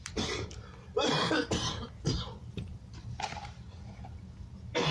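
A person coughing several times in short, separate bursts, with one sharp click about a quarter second in.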